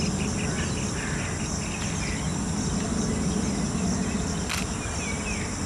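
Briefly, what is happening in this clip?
Outdoor scrubland ambience.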